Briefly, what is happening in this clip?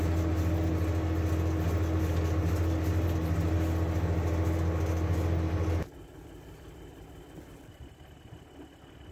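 Tractor engine running steadily under load while pulling a plough through the field.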